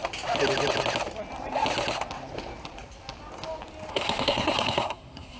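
Airsoft rifle firing on full auto in rapid clattering bursts: four bursts, the last of them a little before the end.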